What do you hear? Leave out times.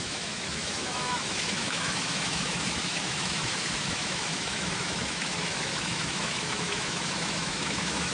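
Water-play structure pouring and spraying water into a shallow splash pool.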